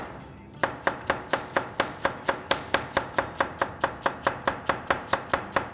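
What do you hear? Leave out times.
Knife rapidly shredding red cabbage on a cutting board.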